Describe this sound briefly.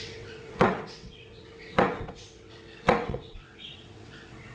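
Knife chopping bell peppers on a cutting board.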